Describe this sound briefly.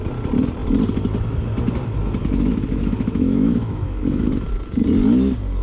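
Enduro motorcycle engine being ridden off-road, its revs rising and falling over and over as the throttle is worked, with scattered knocks and clattering from the bike.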